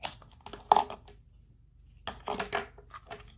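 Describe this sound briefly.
Close handling noises as an action figure is dressed: cloth trousers rustle and crinkle, and a plastic boot rubs and clicks as it is worked onto the foot. The sounds come in irregular bursts, the sharpest a few single clicks.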